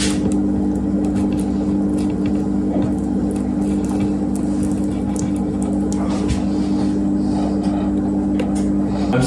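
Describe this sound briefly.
A wire whisk stirring rice and water in a pot.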